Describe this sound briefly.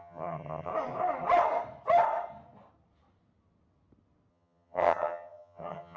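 A golden retriever barking in bouts of short, sharp barks with pauses between, directed at a woman who raises her hand toward a child: protective barking.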